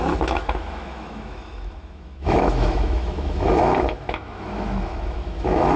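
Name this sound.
car engine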